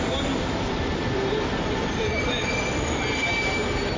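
Steady city traffic rumble with faint voices. About halfway through, a high, drawn-out squeal lasts about a second and a half.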